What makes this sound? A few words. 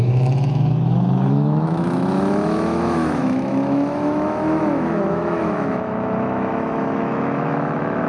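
car engine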